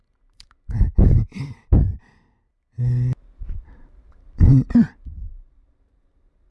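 A man's wordless vocal noises: several breathy sighs and grunts, with a short hummed note about three seconds in.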